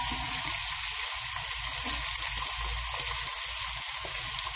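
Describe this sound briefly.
Minced garlic dropped into hot cooking oil.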